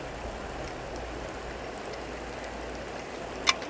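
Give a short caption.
River water rushing steadily.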